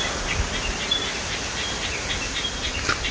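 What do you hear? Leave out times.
Small birds chirping faintly: many short, high notes at varying pitches, repeated throughout over a soft, steady background hiss.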